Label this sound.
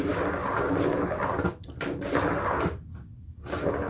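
cat toy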